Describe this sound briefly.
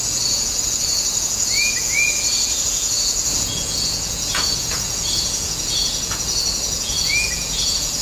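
Steady chorus of crickets and other insects.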